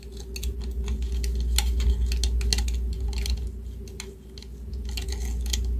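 Light, irregular clicks and small scrapes of metal tweezers and fingers working elastic cord into the holes of a plastic action figure's legs. They fade out briefly about four and a half seconds in. A faint steady hum runs underneath.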